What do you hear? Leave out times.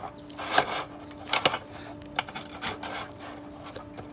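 Wires and plastic connectors of a wiring harness being handled and pulled apart by hand, rubbing and clicking against each other and the sheet-metal base plate.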